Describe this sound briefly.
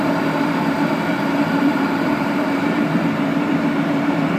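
Everlast 256Si inverter TIG welder and its water cooler running, the cooling fans and cooler pump making a steady hum that eases slightly in level. The welder is coming back up after restarting itself at idle, an unexplained fault.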